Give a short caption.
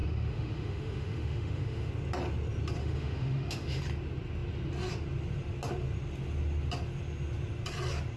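A spatula stirring shrimp in a steel wok of simmering sauce, scraping the pan and knocking against it in irregular sharp clicks, over a steady low hum.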